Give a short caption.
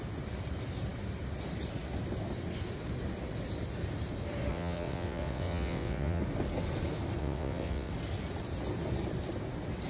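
Herzog ballast hopper cars, loaded with stone, rolling steadily past: a continuous noise of steel wheels running on the rails.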